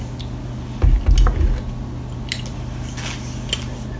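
Plastic water bottle being handled and its cap twisted, with a cluster of dull knocks about a second in and a few light clicks and crackles after.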